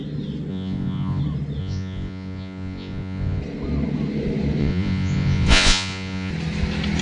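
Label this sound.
air rifle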